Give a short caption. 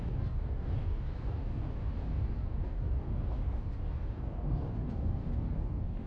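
Wind rushing over the microphone of a car-mounted GoPro HERO 8 camera while the car drives, with steady low road and tyre noise beneath.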